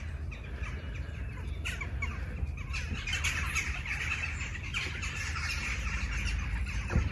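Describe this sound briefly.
Tabby cat meowing.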